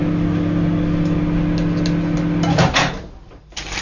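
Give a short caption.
Plastic spatula scraping and tapping against a cast-iron skillet and a plate as fried salmon and sauce are served, a few scattered knocks over a steady low hum.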